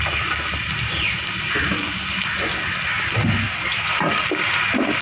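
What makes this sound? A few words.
frying onions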